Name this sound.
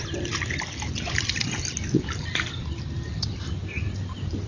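water sloshing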